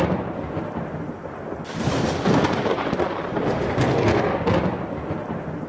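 Thunderstorm sound: thunder rolling over rain, swelling in several long rumbles and fading toward the end.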